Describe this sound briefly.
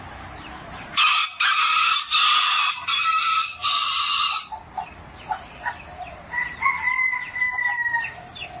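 Roosters crowing.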